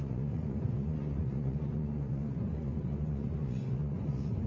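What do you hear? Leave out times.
Steady cabin noise inside an Airbus A321 in flight after takeoff: the engines and the airflow make an even, low rumble that holds at one level, with a few faint brief clicks on top.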